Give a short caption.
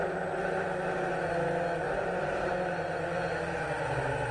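DJI Phantom quadcopter's motors and propellers whirring in flight, heard close up through the GoPro mounted on it. The pitch drifts up and down as the motors change speed.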